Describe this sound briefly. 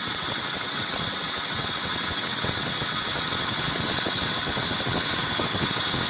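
Large sawmill band saw ripping a log lengthwise into slabs.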